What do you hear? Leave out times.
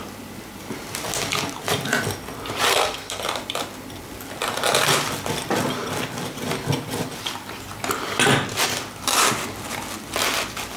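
A metal utensil cutting and scraping through a pizza against its cardboard box, making irregular scrapes and clicks.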